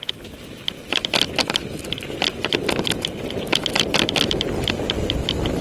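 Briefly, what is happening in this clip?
Mountain bike rattling over a rough dirt trail: an irregular clatter of sharp clicks from the bike's chain and frame, with a rush of wind noise on the helmet camera.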